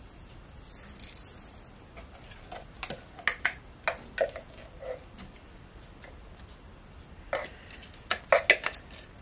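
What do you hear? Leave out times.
Food-prep handling sounds.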